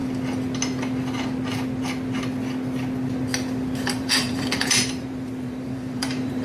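Steel plates and a bolt clinking against a square steel frame tube as they are fitted by hand: a few light ticks, then two louder metallic clinks about four seconds in, over a steady low hum.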